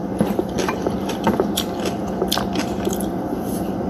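Close-up eating sounds: a mouthful of raw cornstarch being chewed, with a few faint, sharp crackling clicks spread through it.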